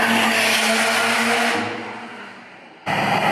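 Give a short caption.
Cars driving off one after another, engines and exhausts revving up in rising sweeps as they accelerate past, three clear pulls, with abrupt cuts between passes and steady engine and tyre noise in between.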